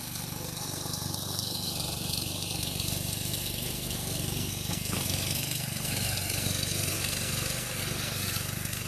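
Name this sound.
engine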